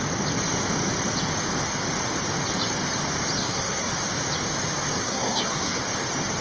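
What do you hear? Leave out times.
Outdoor natural ambience.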